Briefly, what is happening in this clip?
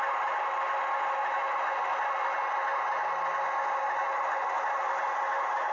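Sound decoder (ESU LokSound 5) in a Piko H0 model of a DR class 132 'Ludmilla' diesel, playing its recorded diesel engine sound through the model's small loudspeaker: a steady, unchanging drone.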